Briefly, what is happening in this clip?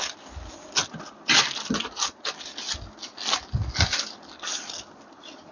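Equipment parts and packaging being handled.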